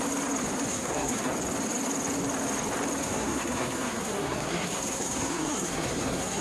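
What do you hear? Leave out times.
Helicopter hovering low overhead, its rotor and engine running loud and steady, with a steady high whine above the rotor noise.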